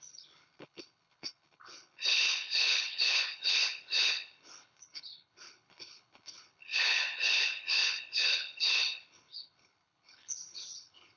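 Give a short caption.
A woman's rhythmic percussive breathing through the Pilates hundred.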